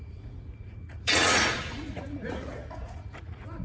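A single sudden loud crash about a second in, dying away within about half a second, then faint distant voices.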